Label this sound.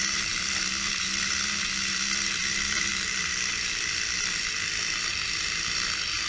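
wind-up toy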